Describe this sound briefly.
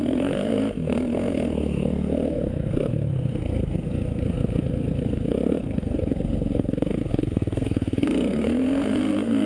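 Motocross dirt bike engine revving up and shifting down over and over as it is ridden around a dirt track, heard close from the rider's helmet camera, with a few sharp knocks along the way.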